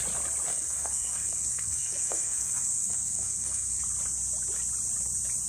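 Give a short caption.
An Indian rhinoceros wading in a concrete pool, the water sloshing and dribbling around its body in many small splashes, under a steady high-pitched drone of summer insects.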